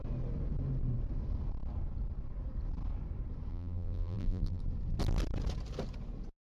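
Dashcam audio from inside a moving car: a loud, steady low rumble of engine, road and wind. About five and a half seconds in, a sudden cluster of sharp crashing impacts from a collision with a car cutting across in front. A few more knocks follow, then the sound cuts off suddenly.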